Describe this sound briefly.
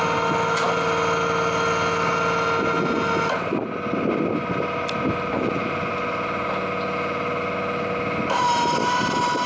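A truck-mounted crane hoist and the truck's engine running as it lifts oysters from a boat.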